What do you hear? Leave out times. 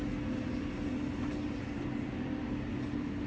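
Caterpillar 320 excavator's diesel engine and hydraulics running steadily with a constant hum, heard from inside the operator's cab while the machine digs and swings soil.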